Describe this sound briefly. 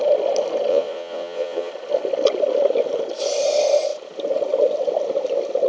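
Underwater sound of a scuba dive: a steady, muffled water rush that swells and drops, with the diver's regulator breathing and four short hissing bursts of exhaled bubbles.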